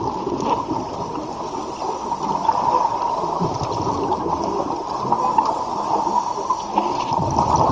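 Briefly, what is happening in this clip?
Scuba diver breathing through a regulator, heard underwater.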